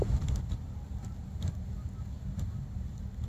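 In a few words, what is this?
fire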